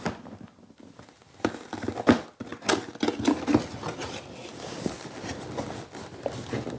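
Cardboard camera box being opened and its packaging handled: scattered light knocks, taps and rustles of card and paper.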